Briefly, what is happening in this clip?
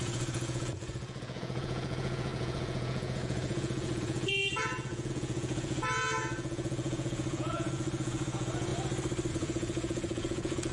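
KTM RC's single-cylinder engine idling steadily with an even pulse.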